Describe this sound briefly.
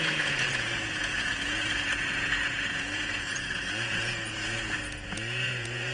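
1996 Yamaha Phazer snowmobile's two-stroke engine running under way.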